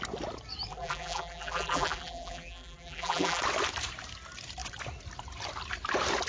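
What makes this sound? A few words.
water splashing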